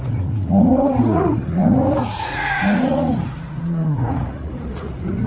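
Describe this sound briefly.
Sound-designed dinosaur calls from a Torosaurus herd being harassed by dromaeosaurs: a steady stream of short, arching bellows and grunts.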